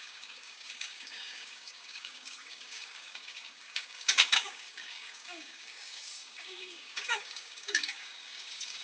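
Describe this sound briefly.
Metal ladle stirring and scraping in an open pressure-cooker pot.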